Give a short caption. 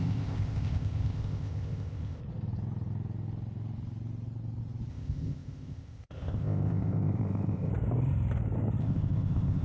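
Suzuki Boulevard M109R's 1783 cc V-twin engine.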